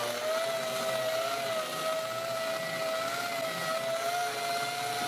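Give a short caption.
Harbor Freight Warrior 7-inch variable-speed rotary polisher with a wool pad, buffing out 1200-grit sanding marks with cutting compound. After a few handling clicks.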